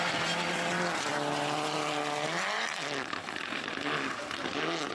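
Rally car engine at full throttle on a gravel stage. It holds a steady pitch, drops at a gear change about a second in, climbs again, and from about three seconds on the revs rise and fall rapidly over and over, with sharp crackles.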